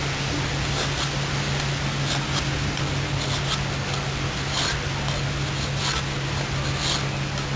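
ST3-F knife blade shaving a wooden stick to a point, one short scraping stroke about every second, over a steady background hiss.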